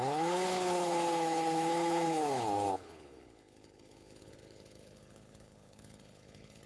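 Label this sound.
chainsaw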